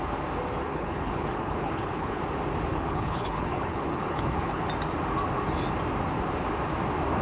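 Steady roar of an airliner cabin in cruise flight, jet engines and airflow, with a few faint clinks of a spoon on a plate.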